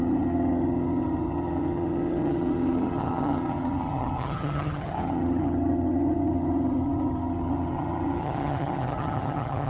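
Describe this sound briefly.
Motorcycle riding at highway speed with a steady rush of wind and road noise while a semi-truck passes alongside.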